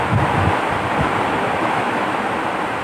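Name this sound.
call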